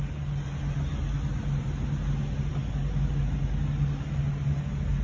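Ropeway cable car in motion, heard from inside the cabin: a steady low hum over a low rumble.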